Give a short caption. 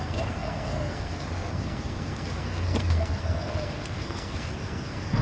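Forest ambience: a few soft, wavering calls over a steady, rapid, high-pitched pulsing chirp.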